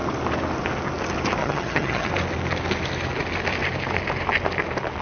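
Mercedes-Benz G 350 d's diesel engine running at low revs off-road, with a dense crackle of short clicks over it from the tyres on the dirt track.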